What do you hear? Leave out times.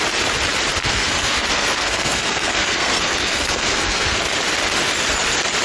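Steady rain falling, an even hiss of drops with a few sharper drop ticks now and then.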